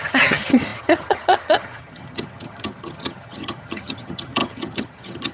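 Individual raindrops falling on wet asphalt and shallow puddles: scattered drips and plinks at an uneven pace, several a second, a few of the early ones with a short pitched plop. It cuts off just before the end.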